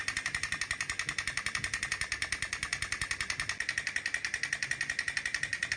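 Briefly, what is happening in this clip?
Battery-operated toy drummer doll beating its plastic toy drum, a fast continuous rattling clatter.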